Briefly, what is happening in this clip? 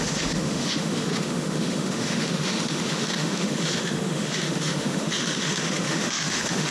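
Steady wind rushing on an action camera's microphone, with scattered crackling and rustling clicks.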